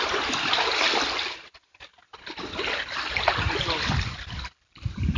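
Small waves lapping and trickling over the shore rocks, cutting out briefly twice; near the end wind buffets the microphone with a low rumble.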